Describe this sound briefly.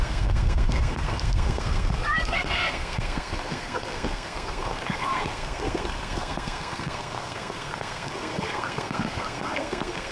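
Open-air youth soccer game sound: faint, unintelligible shouts of children and onlookers.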